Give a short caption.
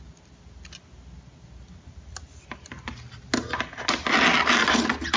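Small plastic drone parts and hand tools being handled on a tile tabletop.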